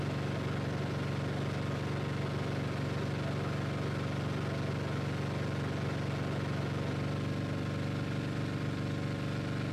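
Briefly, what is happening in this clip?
A small stationary engine drives a meatball-dough mixer, running steadily at speed.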